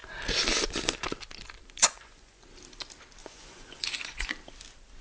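Close-miked chewing and crunching on pieces of spicy raw marinated crab, in irregular bursts, with one sharp crack about two seconds in.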